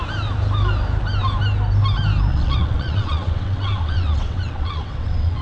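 A flock of birds calling: many short, arching calls, several a second and overlapping, over a steady low rumble.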